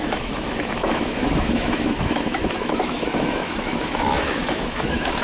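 Electric mountain bike rolling over a dirt trail: tyres over stones and roots, with scattered clicks and rattles from the bike. A steady high buzz of cicadas runs underneath.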